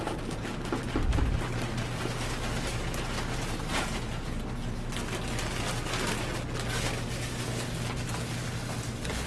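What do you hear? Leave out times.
Plastic salad bag crinkling and rustling as it is handled, with lettuce shaken out of it into a plastic bowl. A low steady hum runs underneath.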